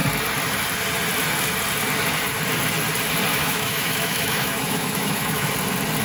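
Steady spray of running tap water in a utility sink, pouring over a skein of dyed yarn and splashing into a plastic colander below as the yarn is rinsed.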